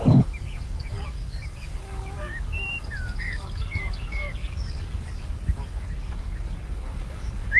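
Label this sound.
bird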